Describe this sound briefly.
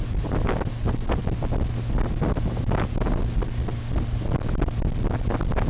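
50 HP Mercury CommandThrust outboard running steadily under way.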